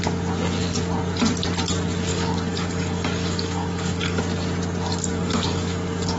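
Silicone spatula mixing cream cheese and raw eggs in a stainless steel bowl: faint wet squelching, with a light click against the bowl twice. A steady low hum runs underneath.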